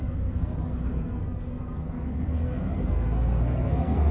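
Mercedes-Benz O405NH bus's rear-mounted six-cylinder diesel engine heard from inside the cabin, running steadily, then revving up about three seconds in with a rising whine as the bus pulls away.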